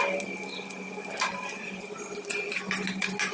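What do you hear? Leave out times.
Fat melting and sizzling on a hot cast-iron griddle while a metal spoon scrapes and spreads it.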